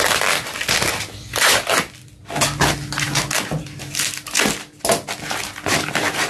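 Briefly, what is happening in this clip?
Plastic film and foam packaging crinkling, rustling and tearing in irregular bursts as it is pulled off and handled.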